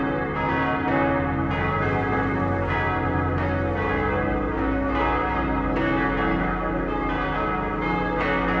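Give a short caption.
Full peal of a five-bell church ring, the bronze bells tuned D♭, E♭, G♭, A♭ and B♭, swinging in the towers. Their strokes overlap continuously and hum on.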